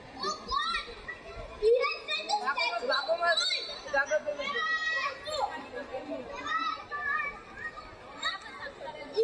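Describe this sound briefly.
Children's voices speaking and chattering.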